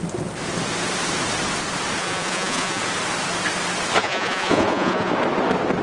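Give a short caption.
Thunder from close lightning strikes with rain.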